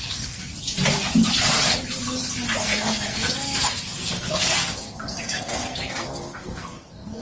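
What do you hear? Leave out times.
Tap water running into a stainless-steel kitchen sink in uneven bursts while dishes are rinsed by hand, with a few sharp knocks of crockery.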